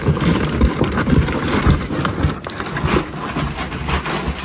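Cardboard shipping box and its packing being handled and pulled open: irregular rustling and crinkling with a few light knocks.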